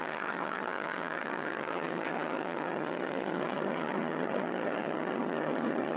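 A BAE Hawk T2 jet trainer's Rolls-Royce Adour turbofan heard in flight: a loud, steady rush of jet noise with no sudden changes.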